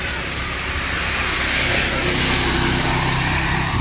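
Road traffic noise, with a motor vehicle's engine hum growing louder from about halfway through.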